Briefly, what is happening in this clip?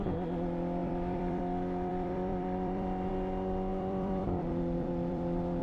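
Kawasaki ZX25R's 250 cc inline-four engine accelerating.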